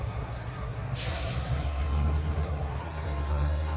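Low, steady rumble of an idling train locomotive, with a short hiss of released air about a second in and a thin high tone near the end.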